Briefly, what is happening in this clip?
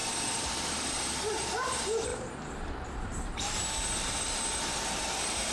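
Dyson V10 cordless vacuum running handheld on sofa upholstery with a steady high whine.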